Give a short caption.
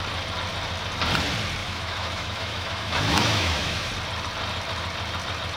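Four-cylinder motorcycle engine idling steadily with the tank off, during carburettor synchronisation.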